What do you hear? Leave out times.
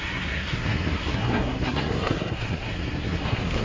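Wind rushing over the microphone of a skier moving fast downhill, with forest skis scraping over a frozen, icy snowmobile track. A loud, steady rush with small scrapes and rattles scattered through it.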